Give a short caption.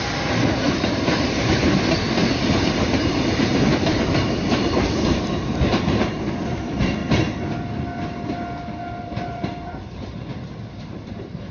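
Two passes of Kotoden's vintage retro electric cars at close range, with wheels clacking over the rail joints.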